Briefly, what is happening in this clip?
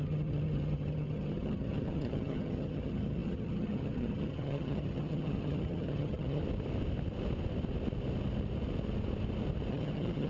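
2003 Honda Accord Type S's 2.4-litre four-cylinder engine, with short ram intake and custom exhaust, driven hard on track.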